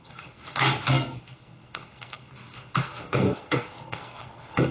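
A utensil knocking and scraping against a plastic tub as slime is stirred, with about eight irregular sharp taps.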